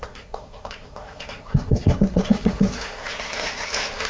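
A quick, even run of about nine low thumps, some eight a second, lasting about a second in the middle, over a quiet hall background.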